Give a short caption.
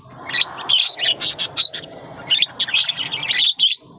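A flock of budgerigars chirping and chattering, many quick high calls overlapping almost without a break, with a few short lulls.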